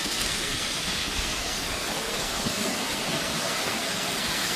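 Miniature railway train, a diesel-outline locomotive with a driver on a riding car, running past on its track: a steady rushing noise that swells slightly near the end.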